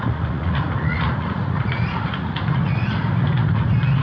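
Outdoor background with a steady low hum and a few faint, short bird chirps, about a second in and again around the middle.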